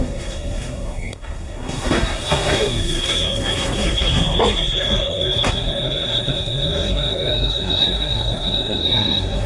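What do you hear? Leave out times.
A 1977 Stadtbahn light-rail car running with a steady rumble and a constant hum.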